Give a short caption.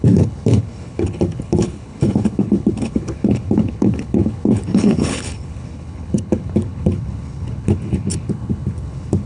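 Fingers tapping on the painted wooden planks of a garden shed.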